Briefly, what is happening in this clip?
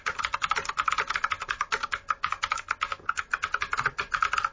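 Fast typing on an AUKEY budget mechanical keyboard whose keycaps are fitted with rubber O-ring dampeners, two per key: a dense run of key clicks, still quite noisy.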